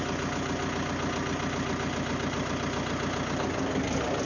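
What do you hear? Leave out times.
Kubota compact tractor's diesel engine idling steadily, with a few brief changes in its note.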